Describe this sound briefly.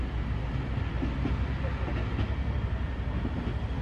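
Single-car diesel railcar of the Nagaragawa Railway pulling away, its engine a steady low rumble with a few faint clicks of wheels on the rail.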